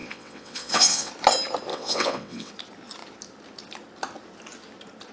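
Tableware and food-container handling at a meal: a cluster of short knocks, clinks and rustles about half a second in, one with a brief ring, then a few scattered faint clicks.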